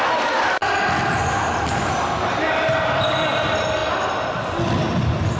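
Indoor futsal play in a sports hall: the ball is kicked and bounces on the wooden court, with echoing shouts from players and spectators. An abrupt cut about a second in ends the crowd noise of a goal celebration.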